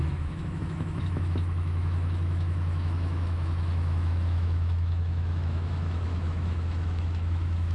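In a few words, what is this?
vehicle engine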